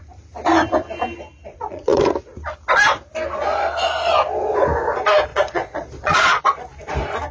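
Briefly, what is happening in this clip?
Chickens clucking in quick runs of short calls, broken by several longer, louder calls.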